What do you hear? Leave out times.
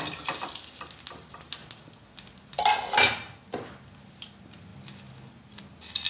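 Tempering in hot oil in a small steel frying pan: cumin seeds and green chillies frying.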